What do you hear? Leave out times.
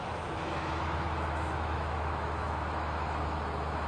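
Twin rear-mounted turbofan engines of a business jet on short final, just past overhead and moving away toward the runway.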